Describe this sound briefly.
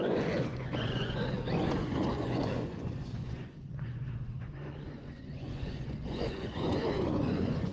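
Traxxas Maxx V2 RC monster truck with a Castle 1520 1650kv brushless motor on 6S, driven in throttle bursts through grass. The motor whine rises and falls with each burst, over a steady low hum.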